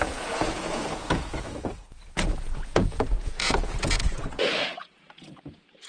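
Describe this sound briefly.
Canoe being put in and boarded at the river's edge: rustling through grass.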